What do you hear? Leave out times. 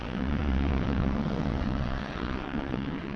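City street traffic.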